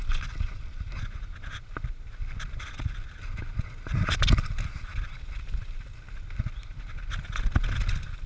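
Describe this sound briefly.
Mountain bike riding fast down a dirt and gravel trail: a steady rush of tyre noise and wind rumble on the microphone.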